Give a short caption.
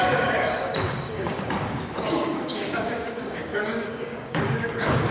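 Indistinct shouts and calls of players echoing in a gymnasium during a basketball game, with a basketball bouncing on the hardwood floor.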